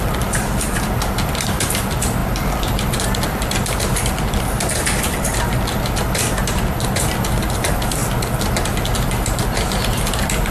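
Crayon scratching on paper in short, irregular strokes, over a steady low hum.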